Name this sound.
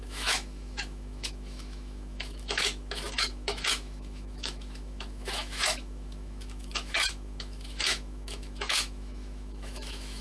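filler spatula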